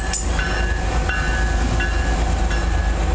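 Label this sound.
commuter train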